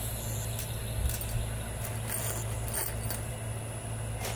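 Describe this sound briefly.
Hex-head roofing screws clinking against a steel wire mesh screen as they shift and drop into its openings: scattered, irregular metallic ticks and jingles over a steady low hum.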